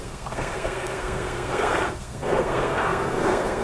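A person breathing faintly close to the microphone: two long breaths, each about a second and a half, with a short pause between them.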